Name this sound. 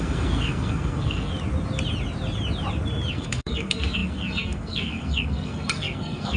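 chicken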